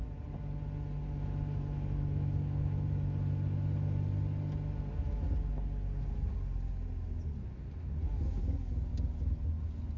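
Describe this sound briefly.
Supercharged three-cylinder Matiz engine heard from inside the cabin, pulling up through the gears.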